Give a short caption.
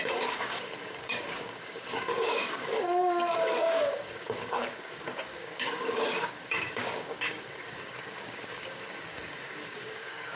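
Metal spoon stirring a thick pepper and palm-oil soup in an aluminium pot, scraping and knocking sharply against the pot a few times, over a low sizzle of frying.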